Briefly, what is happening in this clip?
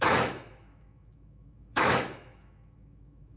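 Kimber Micro 9 9mm micro pistol firing in an indoor range.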